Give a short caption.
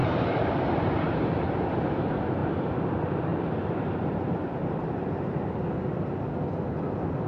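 Airplane passing by.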